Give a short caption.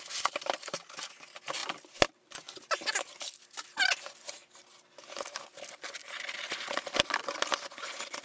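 A cardboard shipping box wrapped in packing tape being ripped and cut open by hand: irregular tearing, scraping and crinkling of tape and cardboard, with a few sharp knocks.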